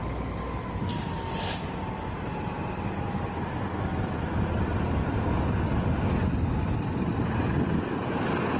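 Diesel locomotive hauling a passenger train through a station yard, its engine and wheels rumbling steadily and growing louder as it approaches. A faint thin squeal slowly falls in pitch in the first half, and a brief hiss comes about a second in.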